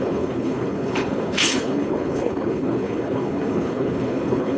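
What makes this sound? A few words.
hammer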